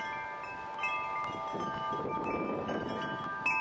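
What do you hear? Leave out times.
Wind chimes ringing continuously in strong wind, many overlapping sustained notes, with gusts of wind buffeting the microphone now and then.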